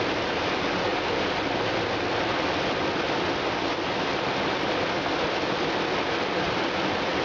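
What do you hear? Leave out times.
Small mountain-creek waterfall pouring over rock ledges into a pool: a steady rush of falling, churning water.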